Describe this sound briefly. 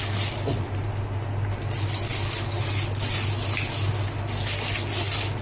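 Close-up chewing and wet mouth sounds of a soft cream bun being eaten, with irregular crinkles of the thin plastic bag wrapped around the bun. A steady low hum sits underneath.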